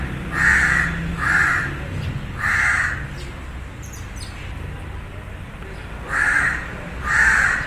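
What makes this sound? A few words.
crow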